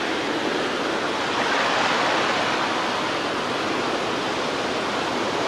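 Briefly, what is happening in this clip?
Small waves breaking and washing up a sandy beach.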